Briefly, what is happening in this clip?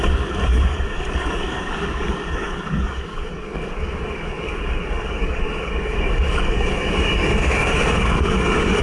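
Whitewater rapids rushing around a kayak, with low wind rumble on the microphone.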